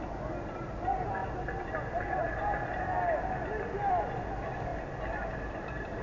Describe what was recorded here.
University campus. Local students tradition is that freshly graduated engineer or master of science must be thrown into the Kortowskie lake by his collegues. Also in winter...